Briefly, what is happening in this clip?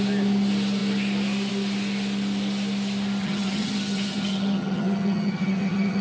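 Spindle of a Mazak Nexus 510C vertical machining center running unloaded at 12,000 rpm: a steady tone with a high hiss over it.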